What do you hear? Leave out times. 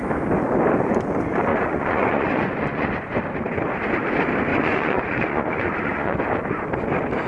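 Steady wind noise buffeting the microphone of a camera on a bicycle riding along a path, with no pauses.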